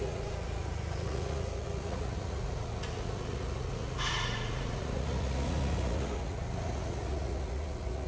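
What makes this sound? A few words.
forklift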